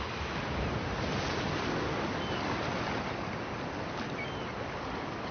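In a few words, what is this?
ocean waves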